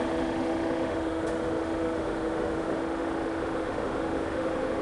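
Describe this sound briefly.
Skid-steer loader's engine running steadily as it pushes a stack of lumber into a kiln chamber.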